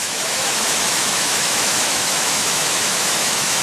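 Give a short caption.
Muddy river water rushing over a headworks weir, a loud, steady noise of churning water.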